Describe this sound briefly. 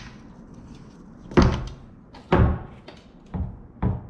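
Propeller hub plates, bolts and blades knocking and clunking as they are handled and fitted together on a cardboard-covered table: a run of about eight sharp, irregularly spaced knocks.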